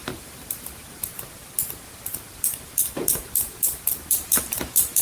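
A small magnet stroked repeatedly along a metal spoon in one direction to magnetize it, giving faint light clicks and scrapes. They come only now and then at first, then settle into about three to four a second from about halfway.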